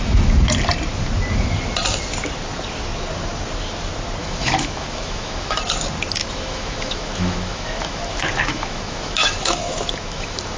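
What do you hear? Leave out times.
Scattered small drips of pickling brine and light clinks around a glass jar, single sharp ticks at irregular intervals with quiet gaps between them.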